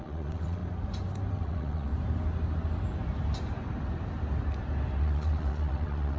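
Steady low rumble of a motor vehicle engine running close by, with a few faint light clicks over it.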